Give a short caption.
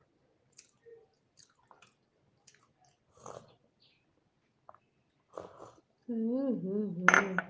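Close-up eating sounds: wet mouth clicks and chewing of food eaten by hand.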